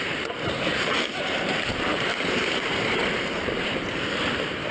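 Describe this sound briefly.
Ice hockey skate blades scraping and carving the ice close by, a steady rough hiss, with several sharp clacks of sticks and puck on the ice.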